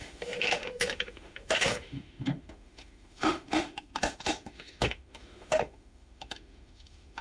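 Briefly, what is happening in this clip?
Cloth towel rubbing against a glass hummingbird feeder bottle as it is dried, with rapid clinking clicks.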